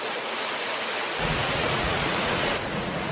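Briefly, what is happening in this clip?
Steady rushing of a waterfall and cascading stream water.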